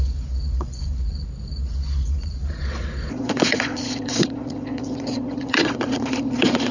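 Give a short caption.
Hand cleaning of a car's interior with wipes: scattered clicks, knocks and rustles as the plastic trim and seats are wiped down.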